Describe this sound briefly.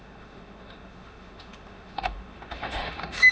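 Ignition of a Nissan Almera with a dead battery being tried.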